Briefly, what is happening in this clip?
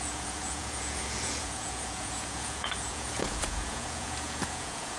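Wooden kendama clacking as the ball knocks against the cups and spike during trick attempts.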